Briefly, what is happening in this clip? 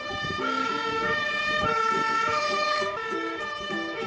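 Fire engine siren sounding as the truck drives by, its notes stepping back and forth between high and low.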